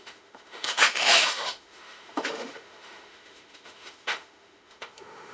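Sheet of 600-grit sandpaper being handled, with a rough rustling burst about half a second in and a couple of light knocks. Near the end the wood lathe starts up, a steady high whine that slowly builds.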